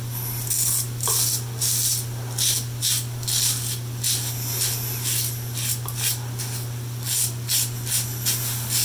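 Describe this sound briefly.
GEM Pushbutton single-edge safety razor being drawn through lathered stubble: many short, faint scraping strokes, one after another, over a steady low hum.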